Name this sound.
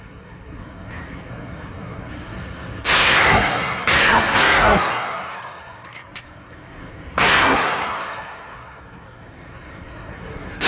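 rifle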